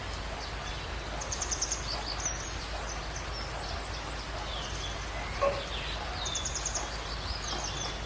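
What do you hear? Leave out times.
Steady rain, with songbirds singing over it: several short, rapid high trills and scattered chirps throughout.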